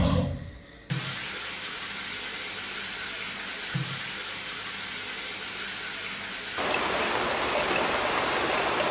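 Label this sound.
rain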